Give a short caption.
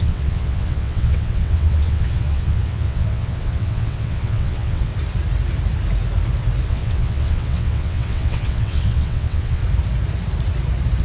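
Continuous high-pitched insect trill, rapidly pulsing at one steady pitch, over a low outdoor rumble of wind or camera handling.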